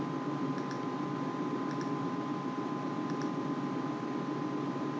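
A few faint clicks from computer input, some in close pairs, over a steady low electrical hum in the recording.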